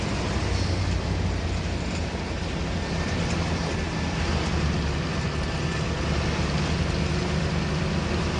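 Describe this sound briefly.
Moving bus heard from inside its cabin: a steady deep engine drone with road and rattle noise, holding an even pace throughout.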